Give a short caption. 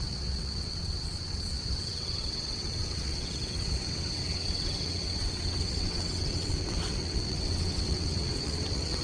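Steady high-pitched insect chorus with a low rumble underneath.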